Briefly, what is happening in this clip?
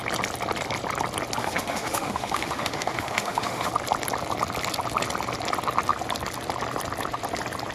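A pot of balbacua, a Filipino beef stew, bubbling steadily as it simmers: a dense crackle of small popping bubbles over a low steady hum.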